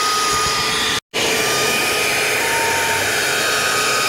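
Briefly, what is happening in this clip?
Carpet extractor's vacuum motor running with a steady high whine as the upholstery hand tool is worked over a cloth car seat.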